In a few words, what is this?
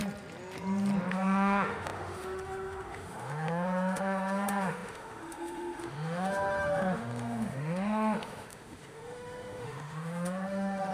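cattle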